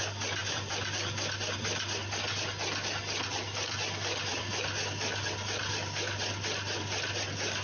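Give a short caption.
Electric-motor-driven chaff cutter running while fresh green fodder is fed in by hand, its blades chopping it in a fast, continuous rattle over the motor's hum.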